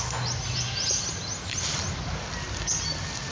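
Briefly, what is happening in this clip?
Outdoor forest ambience: small birds chirping high over a steady insect hum.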